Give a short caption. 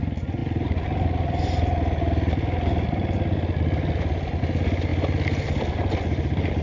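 Honda CRF230F's single-cylinder four-stroke engine running steadily at low revs on engine braking down a dirt trail, with the tyres crunching over loose ground.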